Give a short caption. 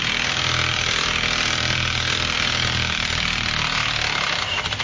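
Cordless DeWalt impact wrench hammering at a ball-joint nut on the bottom of a car's front steering knuckle.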